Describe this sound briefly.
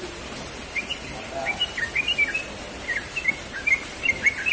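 Yellow-vented bulbul singing.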